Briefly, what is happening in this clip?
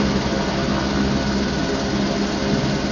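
Turbine helicopter running on the ground with its main rotor turning: a steady engine hum with a thin whine over it.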